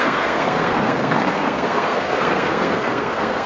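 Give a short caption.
Heavy wind noise buffeting the camera microphone on an open beach.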